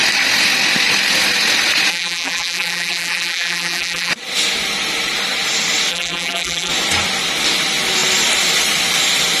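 Battered chicken strips deep-frying in hot oil: a steady bubbling sizzle, with a few sharp clicks.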